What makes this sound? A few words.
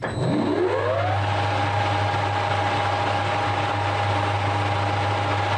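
lathe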